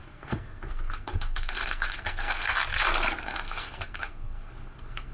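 Foil trading-card pack wrapper crinkling for about three seconds, with light clicks and taps of cards being handled before and after.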